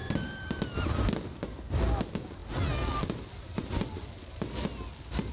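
Aerial firework shells bursting overhead: a rapid, irregular series of more than a dozen sharp bangs and cracks over a continuous rumble.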